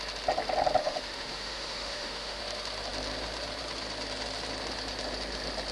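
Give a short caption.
Two-stroke single-cylinder engine of a Vespa PX scooter running steadily on the move, over an even hiss of wind and road noise.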